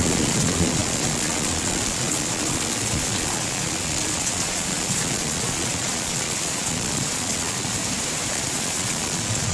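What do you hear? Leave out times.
Steady rain falling.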